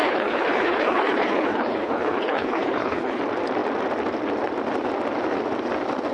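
Steady, loud rush of wind on the microphone mixed with vehicle and tyre noise from travelling along a wet road.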